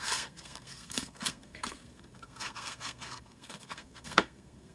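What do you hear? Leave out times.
Stiff 67 lb Neenah cardstock petals rustling and rubbing in the hands as they are pressed together, in short irregular scrapes.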